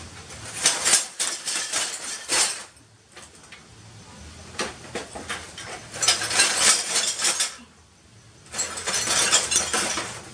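Broken glass and shards of a smashed TV clinking and rattling against each other as the pieces are shifted and picked through, in three spells of clatter.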